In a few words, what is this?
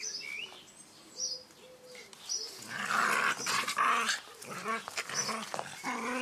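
dog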